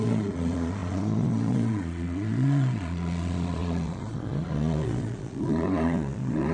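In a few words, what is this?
car engine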